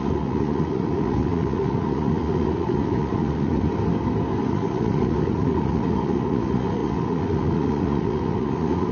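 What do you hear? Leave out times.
Small propane forge with a top-mounted burner running with a steady rushing roar while a knife blade heats inside it toward non-magnetic temperature before the oil quench.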